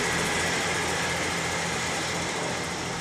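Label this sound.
diesel train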